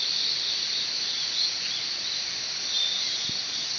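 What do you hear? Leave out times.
Crickets chirping in a dense, steady high-pitched chorus.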